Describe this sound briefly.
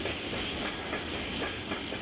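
Long freight train of open-top and sliding-tarpaulin wagons rolling past, its wheels clattering steadily over the rail joints amid a continuous rolling noise.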